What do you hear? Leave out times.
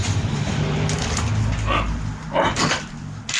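A Gazelle Dutch bicycle being lifted and clamped into a workshop repair stand: the frame and wheels clatter and knock against the stand.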